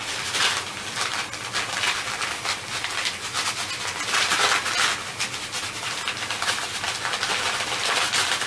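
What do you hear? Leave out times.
Rustling and crinkling of a small paper-and-plastic packet being handled and worked open in the hands, in irregular bursts.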